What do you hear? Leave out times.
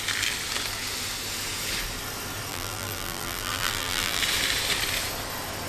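OO gauge model Class 29 Bo-Bo diesel locomotive running on the layout: its electric motor and gearing give a steady, rattly whir.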